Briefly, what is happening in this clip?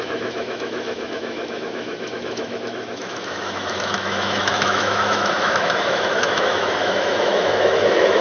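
LGB G-scale model trains running on garden track.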